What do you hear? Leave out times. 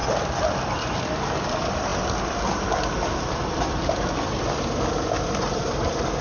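A century-old horse-drawn buggy rolling along a sealed road: a steady rumble and rattle from the wheels and carriage.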